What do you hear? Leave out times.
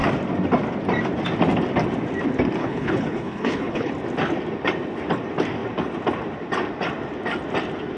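Narrow-gauge steam train, the George England 0-4-0 saddle tank Welsh Pony working a slate and goods train: quick, even exhaust beats with wagon wheels clicking over the rail joints.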